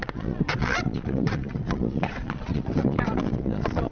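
Stunt scooter riding on a concrete skatepark: wheels rolling with clattering knocks and clicks, the sharpest about two seconds in, as the rider lands. Voices call out near the start.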